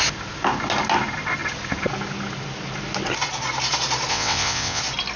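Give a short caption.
A quick run of small household handling sounds.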